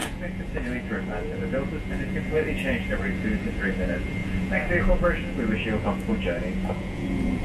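Indistinct talking in an airliner cabin over a steady low hum from the cabin air system, with the aircraft under pushback and its engines not yet started.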